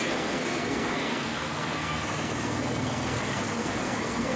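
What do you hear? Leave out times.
Norfolk Southern double-stack container train rolling past: a steady, dense rumble of freight car wheels on the rails that holds level throughout.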